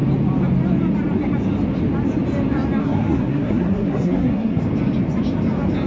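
Metro train running, heard from inside the carriage: a loud, steady low rumble of the train in motion, with faint voices in the background.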